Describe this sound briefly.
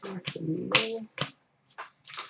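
Trading cards being handled at a glass counter: scattered light clicks and taps.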